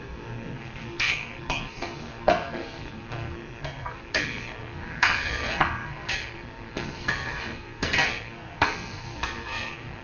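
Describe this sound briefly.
Kitchen utensils clinking and knocking against a pot and a chopper bowl as cooled boiled vegetables are spooned into a vegetable chopper.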